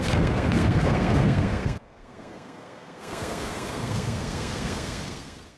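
Wind and sea noise on deck of a sailing boat under way, with wind buffeting the microphone; it cuts off abruptly about one and a half seconds in. A softer wash of waves and wind follows, swells a little and fades out near the end.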